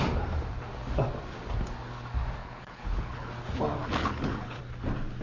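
Footsteps climbing carpeted stairs: dull thuds at irregular spacing, roughly one a second, over a steady low hum.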